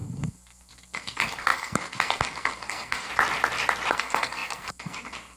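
Light, scattered applause from an audience: a few hands clapping irregularly, starting about a second in and dying away near the end.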